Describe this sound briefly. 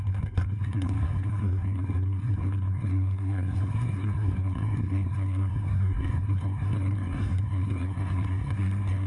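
Steady, loud low rumble of a moving bicycle picked up by a GoPro Hero 2 mounted on the seat post: road vibration through the mount and wind buffeting the camera.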